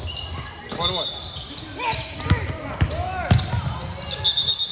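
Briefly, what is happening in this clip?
Basketball bouncing on a hardwood gym court, with a few short high squeaks and players and spectators shouting, echoing in a large hall.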